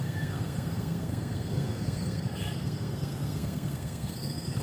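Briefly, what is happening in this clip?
Street traffic heard from a moving vehicle: engines and road noise with wind rumble on the microphone.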